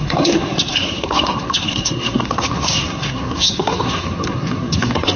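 Tennis serve and rally on a hard court: a series of sharp knocks, about one a second, from racket strings striking the ball and the ball bouncing, with a few short sneaker squeaks in between.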